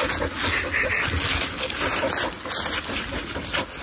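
Dry fallen leaves rustling and crackling under footsteps, in irregular small crackles.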